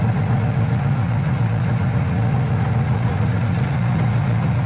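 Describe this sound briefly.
Skoda Fabia R5 rally car's turbocharged 1.6-litre four-cylinder engine running steadily with the car standing still, a deep even note with no revving.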